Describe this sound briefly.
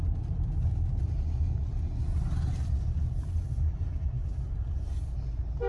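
Steady low road and engine rumble inside a moving car's cabin, with vehicle horns sounding on the street outside.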